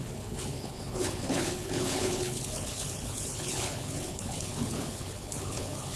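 Soft rustling and light taps as moringa leaves are tipped from a plastic colander into a pot of simmering soup, over a steady low hiss.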